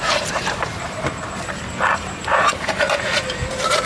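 Kitchen knife cutting and scraping ripe watermelon flesh out of the rind, a series of short, irregular wet crunches and scrapes.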